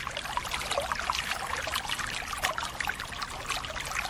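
Water splashing and trickling in irregular small splashes as men wading in shallow river water work a seine net.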